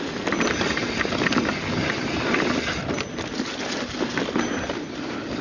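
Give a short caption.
Mountain bike descending a rough trail: a continuous clatter of tyres, chain and frame over rocks and roots, full of sharp knocks.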